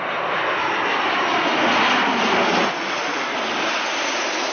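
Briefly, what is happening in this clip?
Boeing 737 jet engines passing low overhead on approach: a loud rushing engine noise with a thin high whine that slowly falls in pitch.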